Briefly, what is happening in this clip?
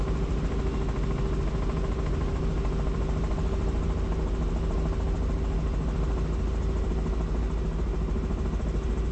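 Helicopter in flight: a loud, steady drone of rotor and engine with a constant low hum that does not change.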